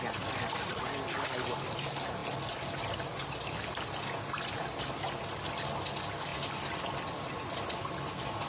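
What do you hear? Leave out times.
Water trickling and dripping steadily, with scattered light clicks.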